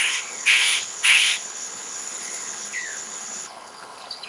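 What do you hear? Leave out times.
Riverside forest ambience.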